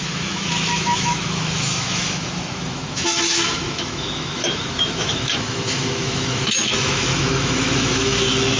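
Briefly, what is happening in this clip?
Background road traffic with vehicle horns honking.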